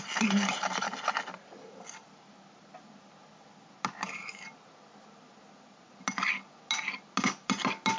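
A utensil stirring a mix of glue and water in a container, scraping and rubbing for about two seconds. Then one click, and near the end a quick run of sharp knocks and clicks from objects being handled.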